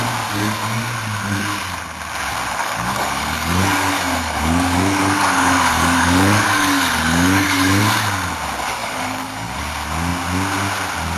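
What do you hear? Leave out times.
BMW E30 1.8i's four-cylinder engine revving up and falling back again and again as the car is slid sideways on ice.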